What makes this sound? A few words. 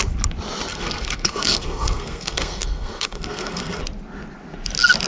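fishing reel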